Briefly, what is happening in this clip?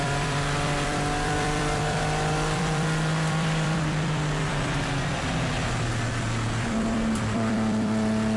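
BMW E36 race car engine heard from on board at full throttle.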